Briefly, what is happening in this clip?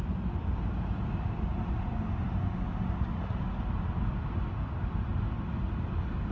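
A 2011 Subaru Impreza's flat-four engine, heard from inside the cabin under gentle acceleration from a standstill to about 55 mph.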